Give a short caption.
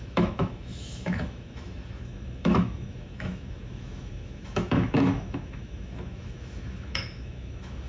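Glass spice jars with metal lids being set down one at a time on a clear acrylic tiered spice rack: a string of light clinks and knocks, about a dozen, spread out with short pauses between.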